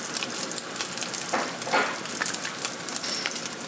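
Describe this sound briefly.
Bacon strips frying in fat in a non-stick pan: a steady sizzle full of small crackling pops from the spattering grease.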